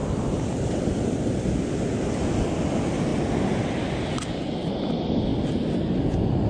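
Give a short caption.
Ocean surf breaking and washing up a sandy beach, a steady rushing noise, with wind buffeting the microphone.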